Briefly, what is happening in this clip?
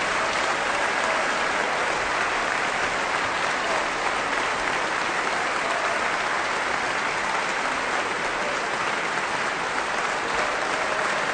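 Concert hall audience applauding steadily, with a few faint voices calling out.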